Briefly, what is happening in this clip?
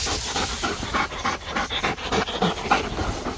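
Greyhound-type sighthounds panting rapidly close by, tongues out.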